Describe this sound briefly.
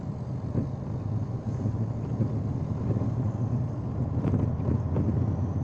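Steady engine and road noise of a moving vehicle heard from inside its cabin.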